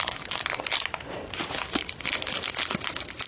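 Thin plastic (LDPE) blind bag crinkling as fingers open it and work a small toy figure out: a dense run of irregular crackles.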